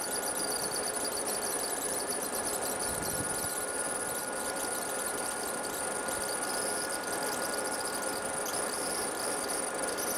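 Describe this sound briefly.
A 20 W fiber laser engraving machine marking an aluminium drink can.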